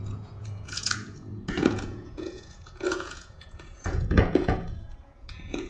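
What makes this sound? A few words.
chewing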